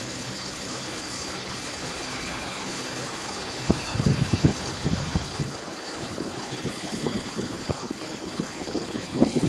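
Steady hum and hiss of background noise, joined about three and a half seconds in by irregular low bumps and rumbles.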